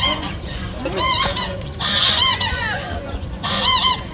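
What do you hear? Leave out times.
Domestic geese honking in bursts of quick repeated calls, four bursts close together.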